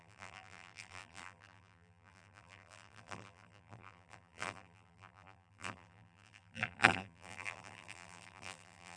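A thin plastic shipping bag being cut open with scissors and pulled apart: crinkling and rustling with scattered sharp crackles, loudest in a burst about six and a half seconds in.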